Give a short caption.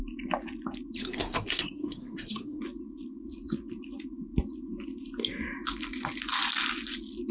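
Close-up chewing and crunching of a flaky almond-topped croissant, with many small crisp crackles.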